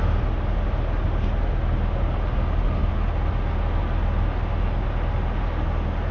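A vehicle engine idling steadily, a low, even running sound with no change in speed.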